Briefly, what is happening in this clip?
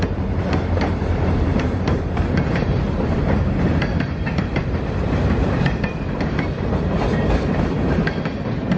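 Norfolk Southern diesel locomotives' air horn sounding three blasts.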